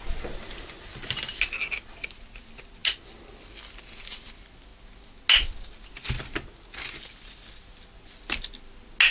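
Sharp metallic clicks and clinks from a small steel three-jaw gear puller and socket wrench being handled and worked on a shaft, with quiet handling noise between. The clicks are scattered, with three in quick succession near the end.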